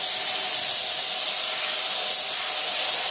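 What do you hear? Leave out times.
Handheld rotary engraving tool running at a steady high speed, its motor giving a constant whine while the bit grinds into the glass surface with a continuous hiss.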